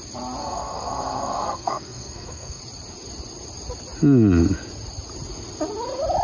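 Domestic hens calling: a low rough churr about half a second in, a louder falling call about halfway through and a short rising call near the end, over a steady high chirring of insects.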